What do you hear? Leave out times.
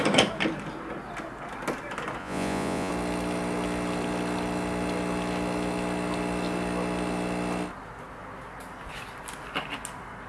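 A few light clicks and knocks.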